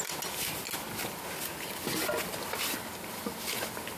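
Footsteps and light clatter as a man walks away: scattered, irregular soft taps and clicks over a faint steady background.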